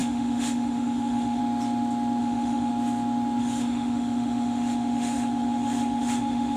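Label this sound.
digging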